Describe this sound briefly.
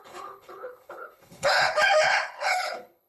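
Chickens clucking in short repeated calls.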